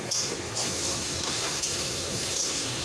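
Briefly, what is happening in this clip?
Food cooking on a gas stove: a steady sizzling and bubbling from a pot of boiling lentils and vegetables and from tomatoes frying in a wok. A metal ladle and spatula stir them, clicking and scraping against the pans several times.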